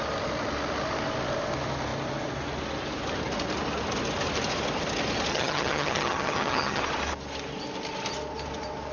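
A vehicle running with a steady low rumble and road or engine noise. The sound changes abruptly about seven seconds in, losing much of its hiss.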